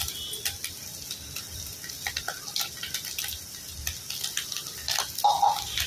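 Scattered light clicks and taps of a steel spoon against a steel kadai as fish roe fry is stirred and spiced, over a faint frying sizzle.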